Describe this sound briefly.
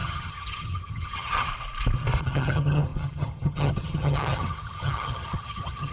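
Sea water slapping and sloshing against the hull and outriggers of a small boat, in irregular splashes.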